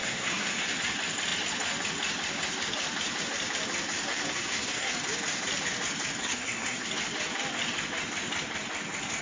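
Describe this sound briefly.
An engine idling steadily close by, with a fast, even pulsing beat that keeps on unchanged.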